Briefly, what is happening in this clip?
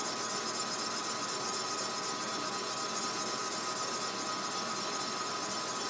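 Metal lathe running steadily with a constant high whine, its tool cutting an aftermarket Stihl MS 660 chainsaw cylinder.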